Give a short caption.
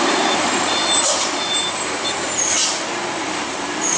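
Heavy diesel cargo trucks laboring around a steep hairpin at low speed.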